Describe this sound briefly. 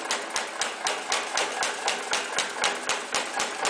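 High-speed mechanical punch press punching teeth into a steel band saw blade strip.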